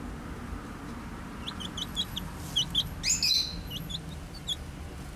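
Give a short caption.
Young chicken dust bathing in dry soil: a few short scratchy rustles of shuffling wings and flung dirt, with scattered short high chirps between them.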